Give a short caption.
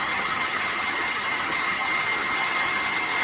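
Handheld hair dryer running steadily, blowing on a wet dog's coat, with a thin steady whine over the rush of air.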